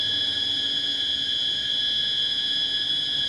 In the woods, Cicada sounds
Zoom H2n MS+XY